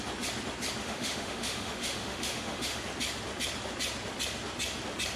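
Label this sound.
pouch making machine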